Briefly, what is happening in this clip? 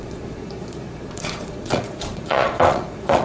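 Kitchen knife chopping on a wooden cutting board in irregular, separate strokes, mincing meat finely.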